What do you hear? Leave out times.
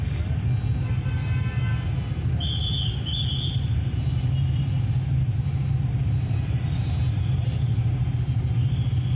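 Steady low rumble of idling scooter and car engines in jammed city traffic.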